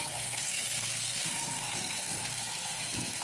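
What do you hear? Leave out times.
Meat frying in hot oil in a skillet: a steady sizzle.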